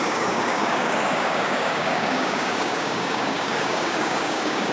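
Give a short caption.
River water rushing steadily over a shallow, rocky rapid.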